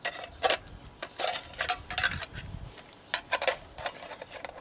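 Metal camp cook-kit pots and lid clinking and clattering against each other in a string of short rattles as the pieces are fitted together.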